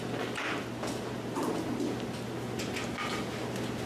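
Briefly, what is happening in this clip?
Room sound: a steady low hum with a few scattered light knocks and clicks.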